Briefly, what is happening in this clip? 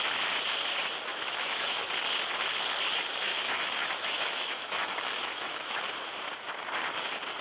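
Road and traffic noise from a car driving through a road tunnel.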